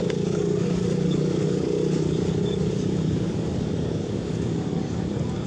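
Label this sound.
vehicle engine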